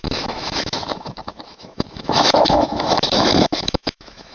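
Handling noise from gear being moved about in a kayak: rustling and scraping with scattered light knocks, louder for a second or two about two seconds in.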